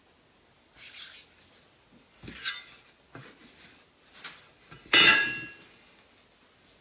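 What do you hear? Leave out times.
Soft handling rustles and light taps on a kitchen counter.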